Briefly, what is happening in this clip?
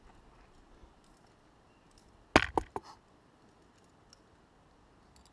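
Drytooling ice tool on rock: sharp metallic clicks and knocks as the pick strikes and hooks the stone, a scatter of light clicks early.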